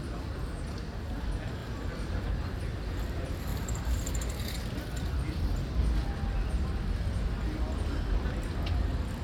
Binaural recording.
A sunny Saturday afternoon around the big church in The Hague. The actual street name is Rond de Grote Kerk which means ‘Around the big church’.
Een zonnige zaterdagsmiddag rond de Grote Kerk in Den Haag. Rond de Grote Kerk is ook daadwerkelijk de straatnaam.